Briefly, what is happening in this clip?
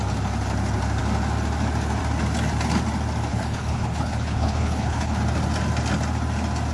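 Diesel tractor engine running steadily under load as it drives a front-mounted BCS reaper binder cutting standing wheat, with a faint clatter of the reaper's machinery over the engine hum.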